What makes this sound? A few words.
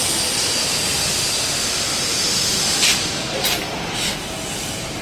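air hiss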